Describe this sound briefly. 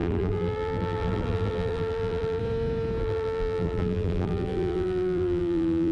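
Kawasaki ZX-6R 636 inline-four engine running hard on a track lap, its pitch climbing and falling several times as the rider accelerates and slows for corners.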